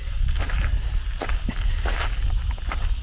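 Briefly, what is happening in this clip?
Footsteps of a person walking over dry grass and bare earth, an uneven series of soft scuffs and crunches, with a low rumble underneath.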